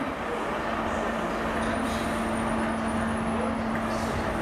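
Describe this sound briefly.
GWR High Speed Train with Class 43 diesel power cars passing at low speed, a steady engine and wheel noise.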